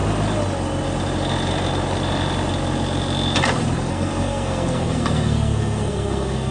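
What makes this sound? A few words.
forklift engine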